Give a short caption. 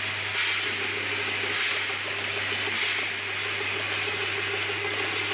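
Vibratory bowl feeder running: a steady low electromagnetic hum with the continuous rattle of small metal parts shaking along the bowl's spiral track.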